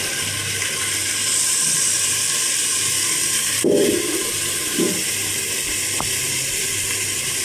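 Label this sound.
pot lid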